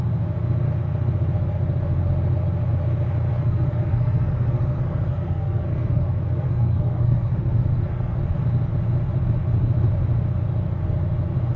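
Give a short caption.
Steady low rumble with a faint constant hum, unchanging throughout.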